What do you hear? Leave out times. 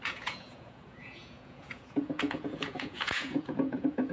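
Plastic airsoft BBs clicking and rattling as they are loaded by hand into a gas pistol's stick magazine.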